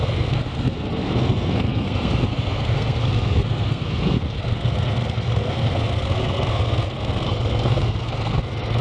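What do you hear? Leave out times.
ATV engine running steadily at low speed, heard close up from the quad's own front rack.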